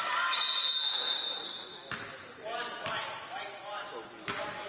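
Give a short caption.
Spectators' voices calling and chattering in a large, echoing gym over a basketball game in play, with a basketball bouncing on the hardwood court.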